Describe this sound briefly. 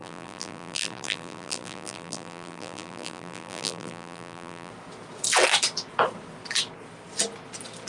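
Masking tape being worked around a motorcycle fuel tank's petcock.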